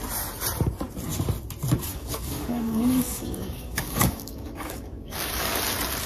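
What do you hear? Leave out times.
Cardboard shipping box being opened by hand: its flaps are pulled up and folded back with scattered scrapes and light knocks of cardboard.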